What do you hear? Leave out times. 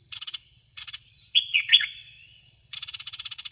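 Songbirds calling around a caged decoy bird: many short repeated calls.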